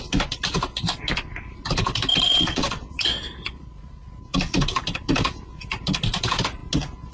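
Computer keyboard typing: quick runs of keystrokes as a command is typed, with a short pause about three and a half seconds in.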